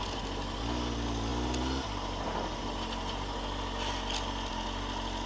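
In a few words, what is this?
motorcycle engine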